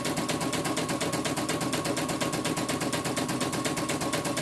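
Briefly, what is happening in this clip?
CNY portable computerised embroidery machine stitching a design: a fast, even clatter of needle strokes over a steady motor hum.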